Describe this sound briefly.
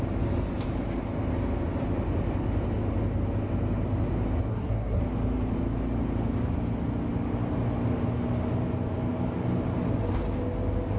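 Scania DC9 9-litre six-cylinder diesel of a Scania K94UB bus heard from inside the passenger cabin, running under way with its ZF five-speed automatic.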